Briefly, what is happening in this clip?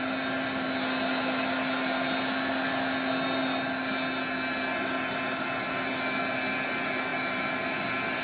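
Hand-held craft heat gun blowing steadily while it dries stencilled white primer paste.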